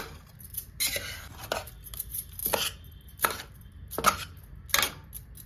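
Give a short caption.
A steel spatula scraping and knocking against a stainless steel kadhai as it stirs crumbled paneer with sugar, in quick irregular strokes.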